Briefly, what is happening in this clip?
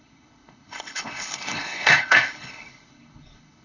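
Hands handling a stiff clear plastic top loader and trading cards: plastic rustling and scraping with sharp clicks.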